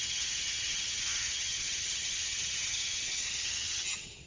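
Vacuum brake bleeder running with a loud, steady hiss while the bleed hose is pulled off the closed rear brake caliper bleeder nipple. It cuts off suddenly about four seconds in.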